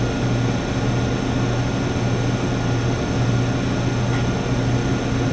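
Steady low hum with an even hiss and a few faint steady high tones, unchanging throughout: laboratory equipment running.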